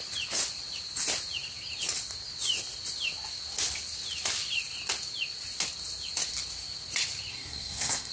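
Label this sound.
knocks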